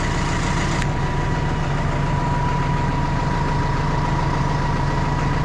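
An engine idling steadily, with a thin steady whine over it.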